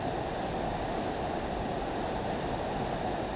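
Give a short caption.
Steady, unbroken rush of river water pouring through a spillway.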